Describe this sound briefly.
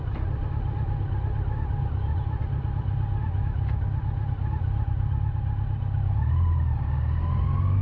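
Yamaha FJR1300 inline-four motorcycle engine on the move.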